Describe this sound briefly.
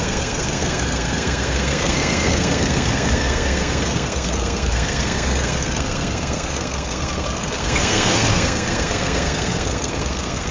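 A faint engine running, its pitch rising and falling slowly several times as the revs change.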